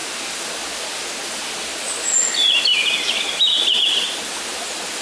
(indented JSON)
{
  "title": "Surjoux, France - Near the river",
  "date": "2017-06-13 20:40:00",
  "description": "At the end of this path, there's a big fall called Le Pain de Sucre. In french it means the sugar bread. It's because there's an enormous concretion like a big piece of sugar. Here the sound is the quiet river near the fall, with discreet birds living near the river.",
  "latitude": "46.02",
  "longitude": "5.81",
  "altitude": "306",
  "timezone": "Europe/Paris"
}